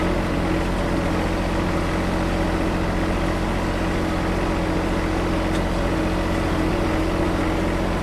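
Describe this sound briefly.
Diesel engine of an RK37 compact tractor running steadily, heard up close.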